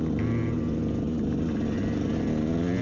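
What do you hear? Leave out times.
Two-stroke dirt bike engine ridden hard, revving up and shifting through the gears: its pitch climbs and drops back several times, with steadier running between.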